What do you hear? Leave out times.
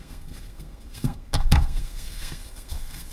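Hands working a block of manju dough on a floured countertop.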